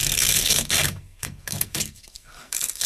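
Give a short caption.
Velcro hook-and-loop strips being peeled apart by hand.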